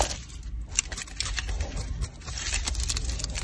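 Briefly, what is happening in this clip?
Aluminium foil crinkling and rustling as a foil-wrapped bagel sandwich is opened and handled, a dense run of small irregular crackles.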